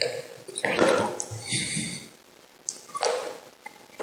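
Two faint computer-mouse clicks, about a second in and again near the end, as keys are pressed on an on-screen calculator emulator.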